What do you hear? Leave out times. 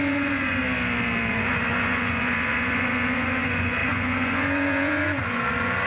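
Racing motorcycle engine heard from onboard, revving hard up and down through the gears.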